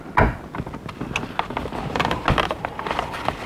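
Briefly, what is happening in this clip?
Scattered light clicks, taps and rustling as a car's sun visor is held up against the headliner and shifted about, feeling for its screw holes.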